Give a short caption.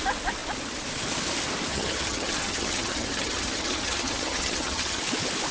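Well water gushing from an aeration outlet pipe and splashing onto a person standing beneath it, a steady rush.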